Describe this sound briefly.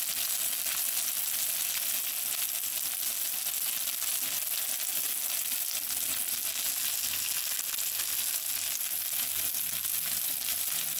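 King mackerel steaks frying in butter in a nonstick pan: a steady sizzle with fine crackles throughout.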